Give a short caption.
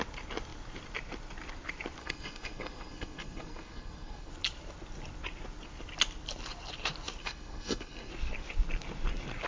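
A man chewing and biting food close to the microphone.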